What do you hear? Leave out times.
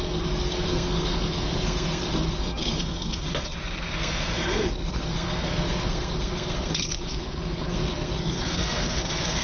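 A steady low mechanical drone throughout.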